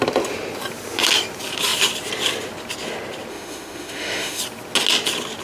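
Light handling of cardstock and a thin cutting die being positioned on it: paper sliding and rustling, with a few sharp little taps and clicks, the loudest about a second in and again near the end.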